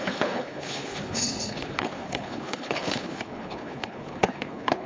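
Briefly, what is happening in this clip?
Thin white foam packing sheet being handled and crumpled, crinkling and crackling.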